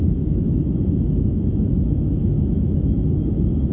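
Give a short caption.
Airliner cabin noise in flight: the engines and rushing air make a steady, loud low rumble heard from inside the cabin, with a faint, steady high whine above it.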